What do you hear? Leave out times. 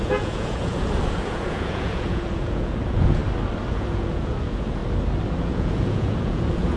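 City traffic rumble mixed with the engine of a canal tour boat passing beneath the bridge.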